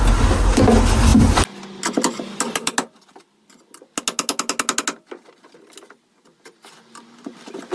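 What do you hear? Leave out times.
Hand-tool work on worn screws at a marine diesel engine.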